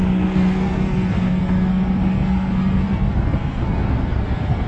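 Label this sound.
outboard motor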